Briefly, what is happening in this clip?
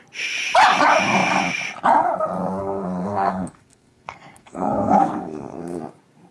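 Boston terrier grumbling, growling and barking: a low grumble.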